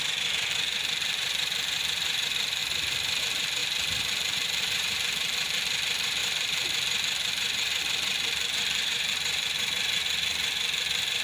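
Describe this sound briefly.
2017 Nissan X-Trail engine idling roughly at about 720 rpm, heard steadily with the hood open. The rough idle is the misfire-like running complaint behind a P0335 crankshaft position sensor code.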